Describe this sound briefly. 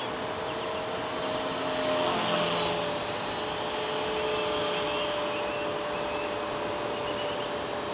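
Blade 400 electric RC helicopter flying overhead.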